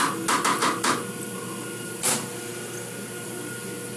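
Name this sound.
car wash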